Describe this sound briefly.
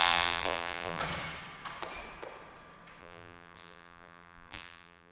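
Table tennis ball clicking off the bats and table in a quick rally.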